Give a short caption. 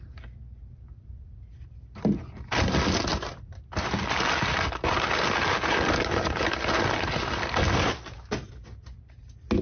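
Brown kraft packing paper being pulled from a cardboard box and unwrapped by hand, crinkling and crumpling in irregular bursts with a couple of short pauses and a few sharp knocks.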